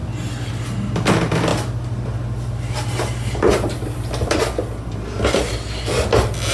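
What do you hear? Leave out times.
Footsteps on bare wooden stairs and floorboards.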